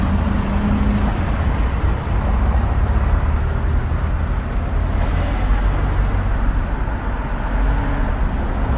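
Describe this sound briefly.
Busy street-intersection traffic.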